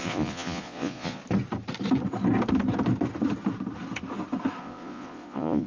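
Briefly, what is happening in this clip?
A 6-volt golf cart battery being lowered on a carrying strap into a plastic battery box: scattered knocks and bumps of the battery against the box.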